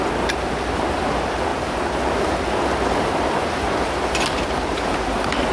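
Heavy rain falling as a steady, even hiss, with a few faint clicks of small iPod parts being handled.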